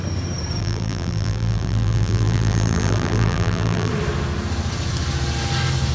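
A Metrolink passenger train rolling past close by: bilevel coaches with wheel-on-rail noise, then the EMD F59PH diesel locomotive pushing at the rear goes by, its engine drone louder from about one and a half seconds in.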